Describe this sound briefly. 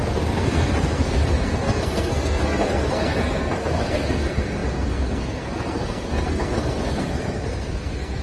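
Freight train of tank cars rolling past, steel wheels clacking over the rail joints in a steady rumble.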